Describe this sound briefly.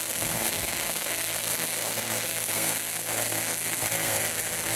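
Homelite gas string trimmer's two-stroke engine running while edging the grass along a sidewalk, its line cutting the grass edge.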